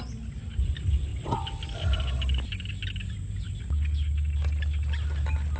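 Two sharp clinks of a metal spoon against a ceramic soup bowl near the start, with birds chirping in the background throughout. A low steady rumble comes in a little past halfway.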